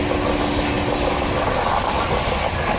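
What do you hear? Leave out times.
Tail end of a passenger train of LHB coaches rolling past, with wheels on the rails making a steady rumble.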